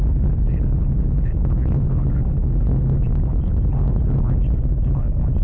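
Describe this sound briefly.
Atlas V 551 rocket at liftoff and ascent, its RD-180 main engine and five solid rocket boosters making a very loud, steady rumble with crackling.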